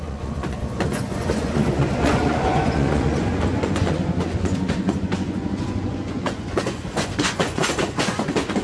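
A rebuilt EMD GP9u diesel locomotive passes close by with its engine running, then passenger coaches roll past with their wheels clicking over the rail joints. The clicking grows thicker and louder in the second half.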